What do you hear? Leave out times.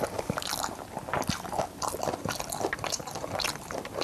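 Close-miked mouth sounds of a person chewing braised stingray: wet, sticky chewing with dense crackling crunches from the fish's soft cartilage, going on without pause.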